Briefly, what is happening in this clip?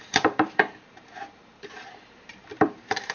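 Chef's knife chopping garlic on a wooden cutting board. A few scattered, heavier knocks come first.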